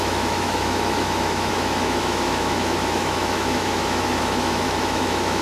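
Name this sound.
hum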